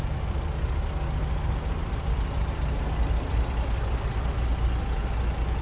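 Engine of a 1922 International truck running steadily at low speed as it drives past, a low, even sound with no sharp knocks.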